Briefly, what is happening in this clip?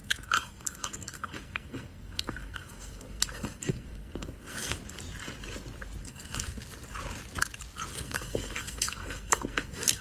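Biting and chewing clumps of matcha-powdered ice: a dense run of sharp, irregular crunches as the ice cracks between the teeth.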